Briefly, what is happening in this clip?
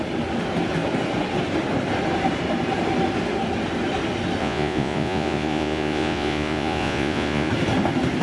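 Freight train of high-sided bogie hopper wagons rolling steadily past close by: a continuous rumble and rattle of wheels on rail, with a steady whine running through it.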